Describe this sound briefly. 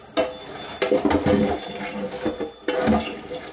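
Dishes being washed by hand at a kitchen sink: water running from the tap, with irregular clinks and knocks of dishes and utensils.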